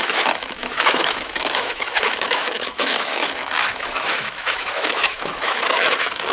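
Latex twisting balloons rubbing and squeaking against each other and against the hands as they are twisted together, an irregular run of scratchy rubbing sounds.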